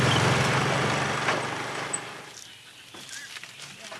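Farm utility vehicle's engine running, fading away over the first two and a half seconds to a faint background.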